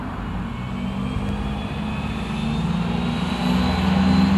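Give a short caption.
Stadler Regio-Shuttle RS1 diesel railcar pulling out of the station: its diesel engine note climbs in pitch and grows louder as it accelerates past.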